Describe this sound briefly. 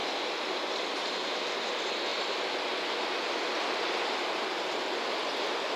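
A train of JNR 12-series passenger coaches hauled by a DD51 diesel locomotive rolling away over the tracks: a steady rushing rumble of wheels and engine.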